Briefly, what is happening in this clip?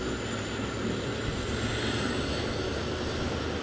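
Passenger train pulling out of a station behind an EMD WDP4D diesel locomotive, heard from an ICF coach. The running noise grows steadily louder as the train picks up speed, over a low steady hum.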